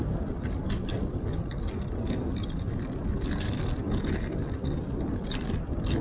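Wind rumbling over an action camera's microphone on a moving bicycle, with irregular small clicks and rattles from the bike.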